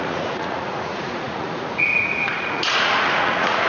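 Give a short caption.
Ice hockey arena sound during a game: a steady wash of rink and spectator noise.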